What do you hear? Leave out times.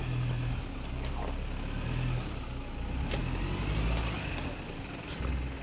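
Isuzu NPS 4x4 truck's turbo-diesel engine running under load at low speed as it crawls over a rocky creek-bed track, the engine note swelling and easing, with a few sharp knocks as the tyres and body work over the rocks.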